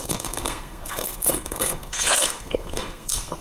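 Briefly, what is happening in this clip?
Close-miked wet chewing, sucking and crunching as soy-marinated raw swimming crab (ganjang gejang) is eaten, with the meat sucked out of the legs and shell. The sound is made up of many sharp crackles and clicks and a few short sucking slurps.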